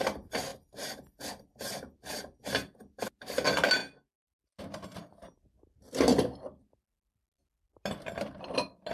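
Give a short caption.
Metal meat grinder being taken apart.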